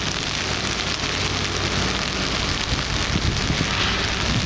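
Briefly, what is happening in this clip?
Steady rain falling on wet pavement and railings.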